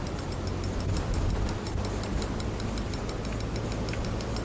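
Spinning reel being cranked on a lure retrieve, its mechanism giving a quiet, even ticking of about four clicks a second. A few low bumps of handling or wind come about a second in.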